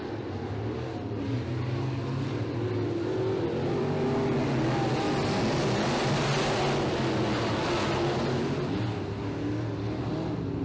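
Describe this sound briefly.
A pack of dirt-track promodified race cars running their V8 engines around the oval.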